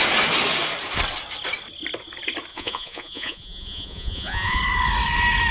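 The tail of an explosion dies away, followed by scattered small clicks as debris and sand land. Then a low engine rumble builds, and a held high-pitched call rises at its start and drops off near the end.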